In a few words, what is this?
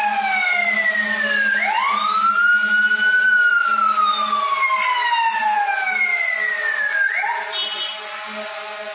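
siren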